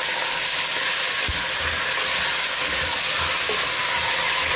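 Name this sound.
frying meat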